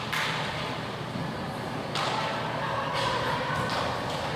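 Sharp clacks of hockey sticks and puck during inline hockey play on a plastic tile rink floor, a handful of separate hits, over the echoing hum of a large rink with faint voices.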